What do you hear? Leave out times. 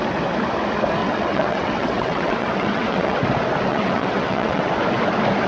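Fast, shallow stream rushing over rocks in a steady wash of water.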